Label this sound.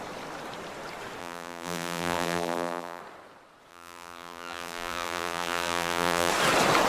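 ocean waves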